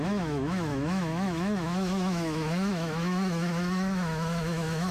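Yamaha YZ125 single-cylinder two-stroke motocross engine at high revs, heard from on board the bike. Its pitch wavers quickly up and down several times a second, then holds steadier near the end.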